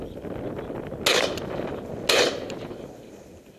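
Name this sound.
shotgun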